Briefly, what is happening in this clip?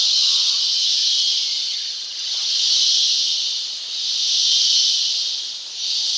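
Rainforest insect chorus.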